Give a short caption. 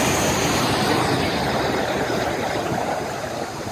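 Fountain water spraying and splashing.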